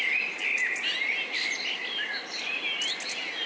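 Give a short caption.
Many songbirds chirping and whistling together.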